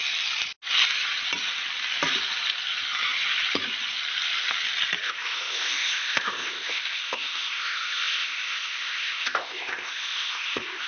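Chicken pieces frying in hot oil in a kadhai, with a steady loud sizzle. A metal ladle scrapes and knocks against the pan now and then as the pieces are stirred, and the sizzle breaks off briefly about half a second in.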